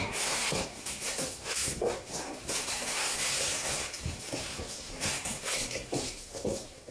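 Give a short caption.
Collie puppies playing with a plush toy on a blanket: rustling and scrabbling on the fabric.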